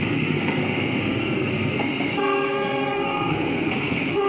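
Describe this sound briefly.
Diesel-electric locomotive and passenger coaches passing slowly, held to about 20 km/h by a speed restriction over new switches and sleepers.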